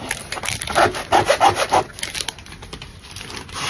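Rubbing strokes on the back of a diamond painting canvas, pressed hard to work out a deep crease. The strokes come in a quick irregular run through the first two seconds or so, then grow fainter.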